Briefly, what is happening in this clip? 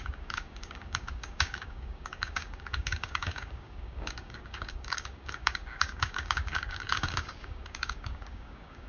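Small plastic pieces of a Rua cube puzzle clicking and scraping in the hands as an internal piece is pushed and wiggled into the core, a fiddly fit.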